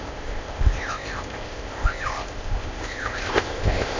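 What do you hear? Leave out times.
Wind buffeting the microphone over waves washing against jetty rocks.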